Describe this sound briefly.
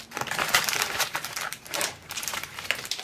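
Plastic wrappers of Bourbon Lumonde crisp wafer sticks crinkling as they are unwrapped over a glass bowl.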